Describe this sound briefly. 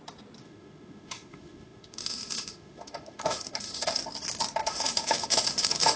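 A steel screw being turned with a hand screwdriver into the sheet-metal bottom panel of a computer case to mount a solid state drive.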